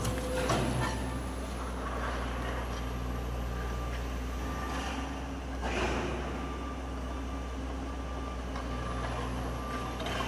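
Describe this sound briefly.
Komatsu PC200 hydraulic excavator's diesel engine running while its travel alarm beeps over and over as the machine tracks across the floor.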